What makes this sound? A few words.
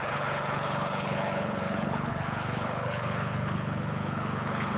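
lawn mower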